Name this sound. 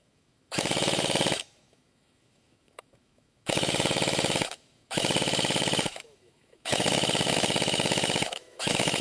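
airsoft gun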